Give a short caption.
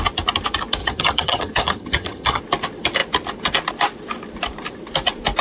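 Fingers tapping on computer keyboard keys.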